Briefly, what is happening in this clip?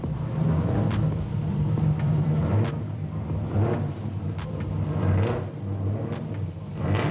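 An LS V8 drift car's engine runs at a low, rumbling idle as the car rolls slowly into the shop, rising and falling a little with throttle. A few brief sharp clicks or cracks sound over it.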